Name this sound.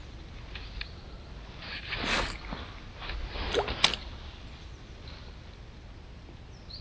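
bird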